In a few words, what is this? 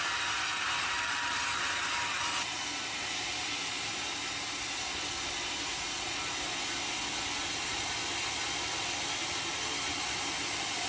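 sawmill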